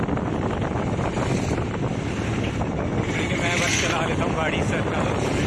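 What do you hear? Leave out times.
Wind rushing over the microphone of a moving Honda scooter at about 40 km/h, with engine and road noise underneath.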